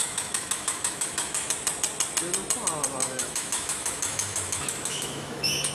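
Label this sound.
laser welder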